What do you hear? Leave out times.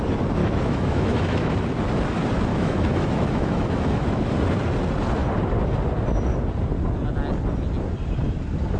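Wind buffeting the microphone, a loud, steady low rumble.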